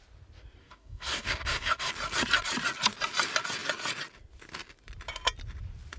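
A ferrocerium rod is scraped hard and fast for about three seconds, a harsh rasping that throws sparks into a dry-grass tinder bundle. It is followed by a few softer clicks and crackles as the tinder catches.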